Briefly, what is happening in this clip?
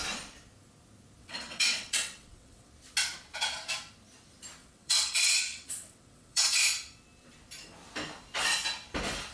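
Irregular clinks and clatters of hard objects.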